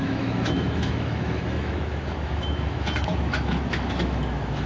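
Gas pump dispensing fuel while a truck's tank is topped off: a steady low hum, with a few sharp clicks, most of them in the second half, typical of the nozzle tripping its automatic shut-off on a full tank.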